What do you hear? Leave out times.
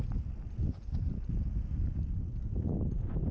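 Mountain bike descending a dirt trail: a continuous low rumble of tyres on dirt, with frequent knocks and rattles from the bike jolting over bumps and wind on the microphone.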